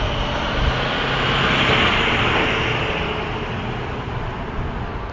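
A car passing: road noise swells to a peak about one and a half seconds in, then fades.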